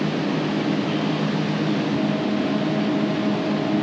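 Industrial air compressor running with a loud, steady drone made of several low hum tones; a faint steady higher tone joins about halfway through.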